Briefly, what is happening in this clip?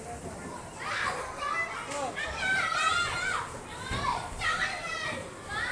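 Children playing and calling out in high voices.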